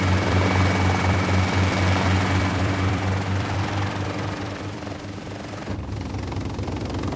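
Small bubble-canopy helicopter in flight: engine and rotor running with a fast, even rotor beat over a wide rushing noise. The tone of the low throb shifts about five and a half seconds in.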